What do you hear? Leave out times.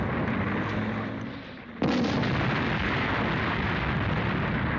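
Film battle sounds of explosions.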